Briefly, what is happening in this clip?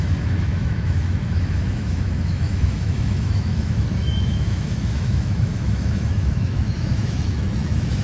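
Freight train of loaded centerbeam lumber cars rolling past, a steady low rumble of wheels on rail.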